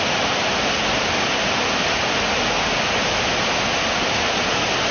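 Rain-swollen stream running fast, with white water spilling over a drop upstream: a steady, even rush of water.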